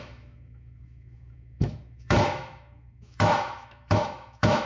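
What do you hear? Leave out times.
A mallet tapping new spark plug tube seals into their bores in a Honda K20's aluminium valve cover.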